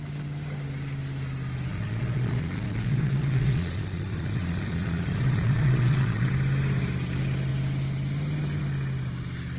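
BMW X5's engine pulling steadily as the SUV drives off-road up a grassy, muddy slope; a low, even drone that swells as the vehicle comes close and eases again as it moves away.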